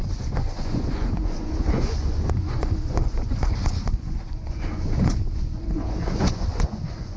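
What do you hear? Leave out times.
Wind and tumbling snow rushing over an action camera's microphone as a snowboarder is carried in an avalanche.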